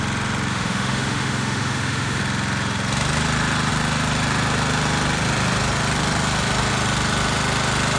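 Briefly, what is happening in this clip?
Honda F510 tiller's 5-horsepower engine running steadily just after its electric start.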